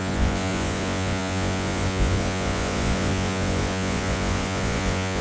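Waterfall running steadily, a loud, even rush of falling water swollen with rainy-season flow.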